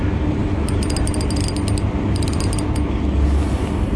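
Spinning reel being cranked under load against a hooked fish, the gears whirring, with two short runs of rapid ratcheting clicks about a second and about two and a half seconds in.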